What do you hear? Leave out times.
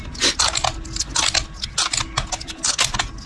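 Plastic keycaps being pulled off a Corsair K95 RGB Platinum mechanical keyboard's switches one after another: a rapid, irregular clatter of small plastic clicks as caps pop off the stems and are dropped on the pile.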